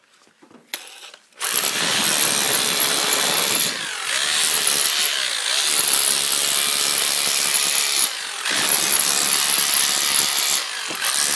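Bosch hammer drill with a wide spade (chisel) bit hammering, chipping old tiles off a concrete floor, with the tiles cracking and scraping loose. It starts about a second in, runs with a few short pauses and stops abruptly near the end.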